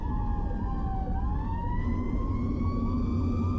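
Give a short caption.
Fire engine siren wailing.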